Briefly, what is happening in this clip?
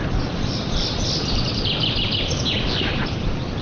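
Songbirds singing: two rapid trilled phrases, each stepping down in pitch and ending in a brief flourish, over the low hiss of the woods.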